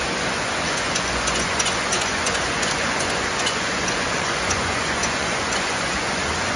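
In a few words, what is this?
hammer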